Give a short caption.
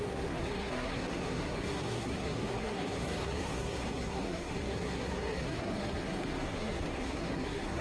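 Steady industrial machinery drone: a continuous dense rumble and hiss with a few faint steady tones in it, holding at an even level without breaks or distinct events.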